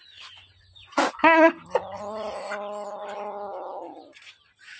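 A sharp knock, then a short wavering animal cry, followed by one long, steady animal call lasting about two seconds.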